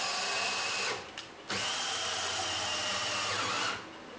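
Cordless drill turning a mill's Y-axis ball screw to drive the saddle along its travel. It runs as two steady stretches of motor whine with a short pause about a second in, and the second run slows and stops near the end.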